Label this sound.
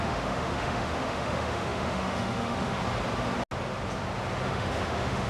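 background noise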